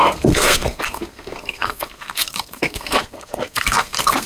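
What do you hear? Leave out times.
Close-miked eating of noodles in black bean sauce.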